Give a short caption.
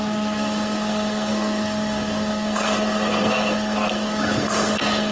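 Steady electrical hum under faint rustling as small plastic Lego minifigure parts are handled and fitted together.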